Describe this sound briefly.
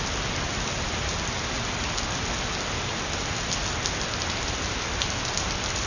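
Steady rain falling on a surface: a continuous hiss with scattered drop ticks.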